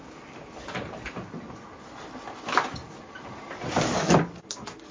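Drawer of an old wooden dresser being pulled open and items handled inside it: scattered knocks and rustles, a louder scrape about four seconds in, then a few sharp clicks near the end.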